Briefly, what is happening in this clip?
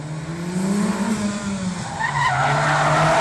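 Mitsubishi Lancer Evo IX's turbocharged four-cylinder engine revving up and down as the car slides through a slalom.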